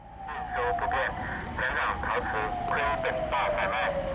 Selling china in Shangri-La, China - Selling china
Consumer advertising on a porcelain sales booth in Shangri-La, 香格里拉县, Xiānggélǐlā xiàn, 27° 50′ N, 99° 36′ O